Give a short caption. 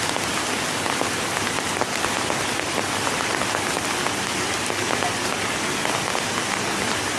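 Steady rain falling on wet ground and puddles, with many individual drops pattering close by at irregular intervals.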